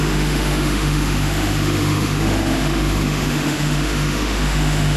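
A steady low hum with an even hiss, unchanging throughout, like a machine running in the room.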